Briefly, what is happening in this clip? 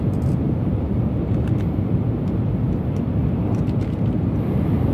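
Steady low rumble of an N700-series Shinkansen bullet train running, heard from inside the passenger cabin.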